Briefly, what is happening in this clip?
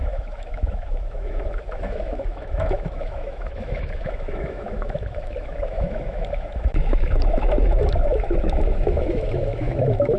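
Muffled water sloshing and gurgling picked up by a camera held underwater.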